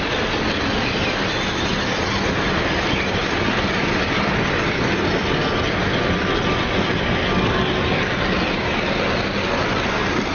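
O scale model trains running on the layout's track: a steady, continuous noise of wheels and motors.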